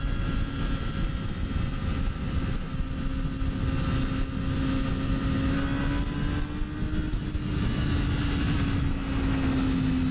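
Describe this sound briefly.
Kawasaki Ninja ZX-6R sport bike's inline-four engine running steadily under way.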